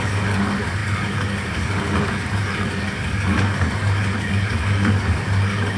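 Electric destination roll sign of a Seibu 2000 series train winding its film: a steady low motor hum that breaks off briefly a few times, with faint light clicks.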